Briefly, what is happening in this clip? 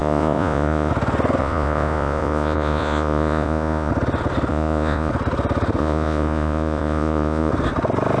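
Yamaha WR450F single-cylinder four-stroke dirt bike engine running under way on a trail, the revs shifting with the throttle.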